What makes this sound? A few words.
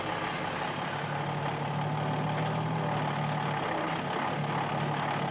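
truck engine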